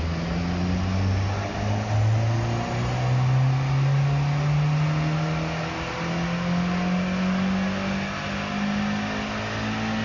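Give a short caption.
Mazda MX-5's 1.8-litre four-cylinder engine on a chassis dyno run.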